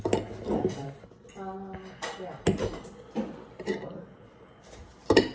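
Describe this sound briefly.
Cutlery clinking and scraping against a dish as spaghetti is cut up, a run of sharp, irregular clinks.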